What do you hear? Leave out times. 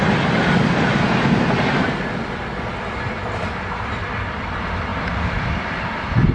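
Express train of LHB passenger coaches passing at speed close by: a dense rumble with the clatter of wheels on the rail joints.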